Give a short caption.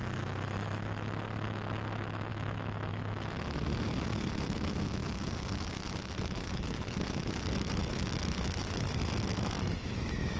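Motorcycle engine running as the bike rides through bends, its pitch dipping and climbing a few times with throttle and gear changes, over wind rushing past the microphone.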